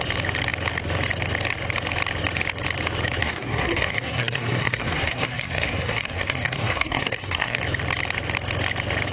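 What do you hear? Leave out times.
Off-road vehicle engine running steadily while riding a rocky dirt trail, with a constant clatter from the rough ground.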